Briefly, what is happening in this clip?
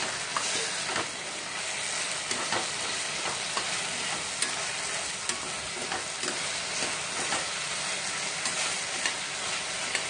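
Chicken pakoras in a thick sauce sizzling in a hot kadai while a spatula stirs and tosses them, with scattered clicks and scrapes of the spatula against the pan.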